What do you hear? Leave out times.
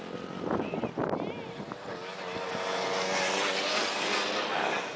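Motocross dirt bike engines revving up and dropping off as riders race over the jumps, with people's voices over them.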